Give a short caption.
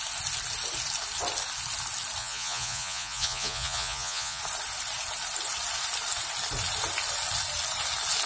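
Battered chicken feet deep-frying in hot oil in a pan.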